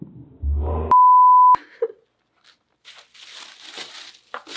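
A loud, steady bleep tone a little over half a second long, about a second in, the kind laid over a word to censor it. From about three seconds on, tissue paper rustling and crinkling as it is pulled back out of a gift box.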